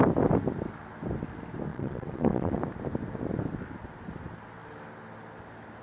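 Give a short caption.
Red-bellied woodpecker excavating a nest cavity in a dead tree trunk: irregular bursts of rapid pecking and chiselling into the wood.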